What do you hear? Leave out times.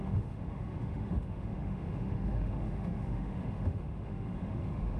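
Steady cabin noise of a Boeing 737 rolling on the ground just after landing: the even rumble of the engines and airframe, with a low hum underneath.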